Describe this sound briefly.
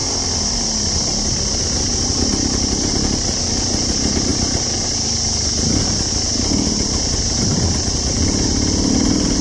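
Trail motorcycle engine running while being ridden along a dirt track.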